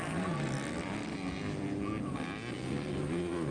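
Several motocross dirt bike engines revving up and down as the bikes race around a dirt track, the pitch rising and falling with the throttle.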